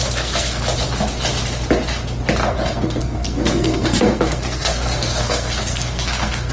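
Small plastic bags of diamond painting drills crinkling as they are handled, with the tiny plastic drills pattering and clicking into a glass jar as they are poured. Around the middle, scissors snip a bag open.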